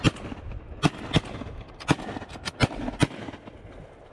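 Several waterfowl shotguns, 10 and 12 gauge, fired at geese in a ragged volley: about nine sharp shots overlapping over roughly three seconds, then they stop.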